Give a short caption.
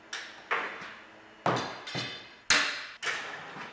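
Long metal bar levered against a vise-clamped rig, giving about a dozen irregular sharp metallic knocks and clanks, each with a short ringing decay.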